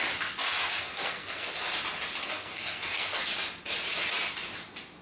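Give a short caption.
Hands fitting a motherboard I/O backing plate into the rear of a PC case.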